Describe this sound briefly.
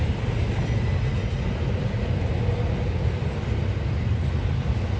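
Double-stack intermodal well cars of a long freight train rolling past, a steady loud rumble of steel wheels on rail, with a few brief faint high wheel squeals now and then.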